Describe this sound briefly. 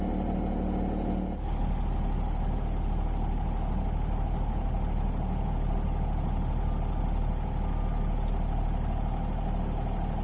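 Heavy diesel engines of earth-moving machinery and trucks running steadily.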